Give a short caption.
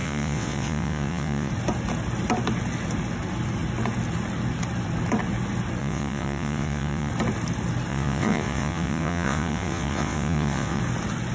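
Whole shrimp sizzling in sauce in a frying pan, over a steady low hum, with a handful of sharp clicks as a spatula knocks against the pan.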